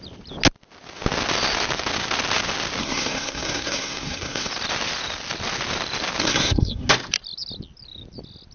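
Two shotgun shots fired at birds in flight, about six and a half seconds apart. Between them a loud steady rushing noise, and faint high chirping of small birds around the shots.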